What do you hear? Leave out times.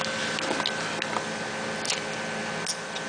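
Homemade fuse burning toward a duct-taped flash-powder charge, with scattered small ticks and clicks.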